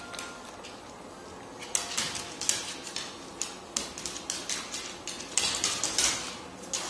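Dogs' claws clicking and scrabbling on a hardwood floor as a large dog and a small puppy scuffle, a rapid, irregular run of sharp clicks starting about two seconds in.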